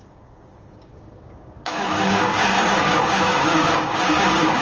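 Starter cranking a Chrysler 360 V8, starting abruptly about two seconds in: the engine turns over in a steady rhythm but does not catch. It is getting no spark, because the key switch is not making contact.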